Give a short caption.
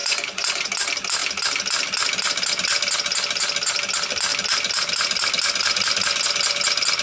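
Small four-stroke hot-bulb model engine with solid fuel injection, running steadily on kerosene under its fly-ball governor, set for a lower speed. It makes a regular rapid clicking from the valve gear and injection pump.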